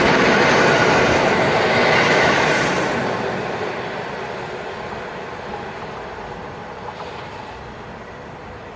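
A 1968-built EN57 electric multiple unit running past on the rails close by. Its noise fades away over about four seconds as it draws off, leaving a low distant hum.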